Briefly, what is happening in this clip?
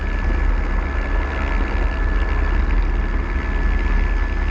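Eurocopter AS350 B3e single-turbine helicopter in flight.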